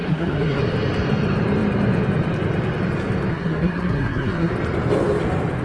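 Steady broad rumble at a railway level crossing while the barrier arms lift, with a short louder noise about five seconds in.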